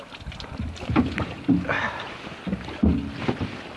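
Several knocks and thumps of gear being handled against a boat's hull and seats, the sharpest a little after halfway.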